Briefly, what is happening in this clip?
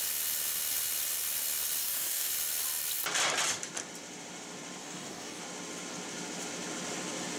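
Metal lathe running.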